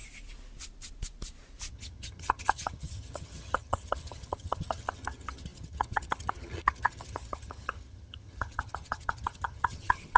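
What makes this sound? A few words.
tongue click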